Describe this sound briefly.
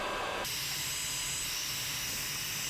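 Black & Decker heat gun blowing steadily on heat-shrink tubing over soldered cord splices.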